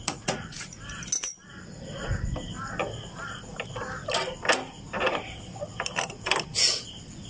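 Scattered light metallic clicks and clinks as a motorcycle's gear-shift lever and linkage rod are worked loose by hand, with one sharper click about one and a half seconds in. A faint steady insect chirring runs underneath.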